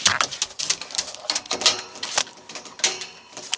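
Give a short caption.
Irregular clatter of sharp clicks and knocks: an animal-control catch pole and the truck's dog compartment rattling as a dog is put inside.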